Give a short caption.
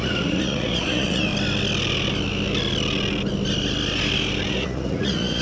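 A colony of common terns calling over and over in a dense, harsh chorus of high calls. A steady low engine hum runs underneath.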